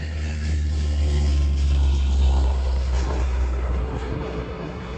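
A Convair 580 air tanker's two Allison turboprop engines on a low pass: a deep, steady propeller drone that swells to its loudest two or two and a half seconds in, then fades as the aircraft goes by.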